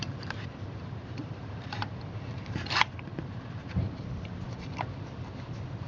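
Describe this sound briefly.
Small, scattered clicks and light scrapes of a spark plug socket and extension being worked by hand in a plug well of an Audi 3.0 V6 head.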